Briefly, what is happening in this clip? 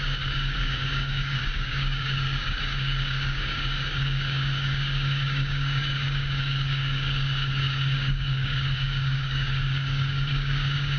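Car cruising at highway speed: a steady low engine drone under loud, even road and wind noise.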